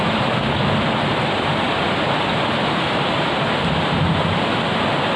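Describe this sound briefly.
Heavy rain falling on wet pavement and plants, a steady loud hiss.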